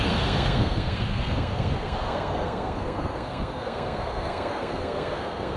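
Ocean surf breaking and washing up the sand, with wind buffeting the microphone in a low rumble. The hiss of the wash is strongest in the first second or so, then eases slightly.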